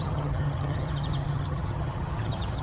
small pier, Castle Mill Stream, Oxford, UK - morning ambience, train
on a small pier at Castle Mill Stream, listening to passing-by trains and the ambience of that sunny morning in early spring.
(Sony PCM D50, Primo EM172)